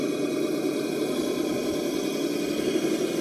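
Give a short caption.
Simulated truck engine sound played through the speaker of an ESS-DUAL+ sound module on a Traxxas TRX6 Unimog RC crawler, running steadily near idle.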